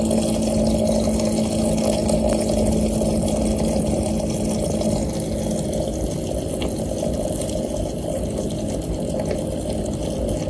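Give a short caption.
Small aquarium's filter running: water trickling and splashing steadily into the tank, with a faint steady hum underneath.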